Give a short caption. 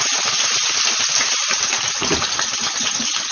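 Chopped onion and green chillies frying in hot oil in a nonstick frying pan.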